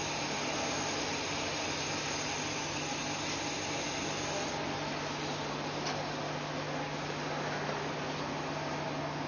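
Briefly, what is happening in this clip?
Steady hissing, humming noise while a TIG weld is run on 316 stainless steel pipe.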